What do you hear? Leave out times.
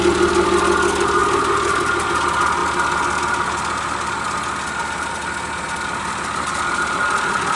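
Nissan Civilian bus's TD42 inline-six diesel idling steadily.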